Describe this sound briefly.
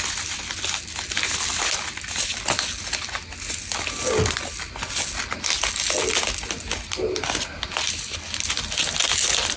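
Small plastic bag crinkling while resin diamond-painting drills are tipped into it from a plastic tray, with many faint, irregular small clicks and rustles.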